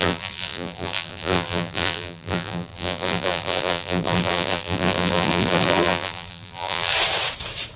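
A knife sawing back and forth through the crust of an unsliced loaf of bread on a plastic cutting board, in many short repeated strokes.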